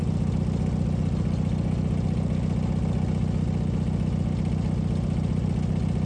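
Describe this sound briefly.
Small garden tractor engine running steadily.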